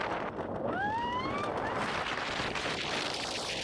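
Wind rushing over the microphone of a camera riding on a moving roller coaster train, a steady roar of air, with a short rising whine about a second in.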